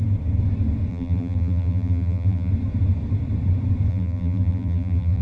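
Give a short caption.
Steady low rumble inside the cabin of a Boeing 737-800 in flight: engine and airflow noise from its CFM56 turbofans, heard through the window seat.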